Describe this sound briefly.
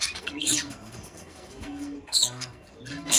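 Budgerigars chirping and squawking, with sharp wing flaps as two of them scuffle.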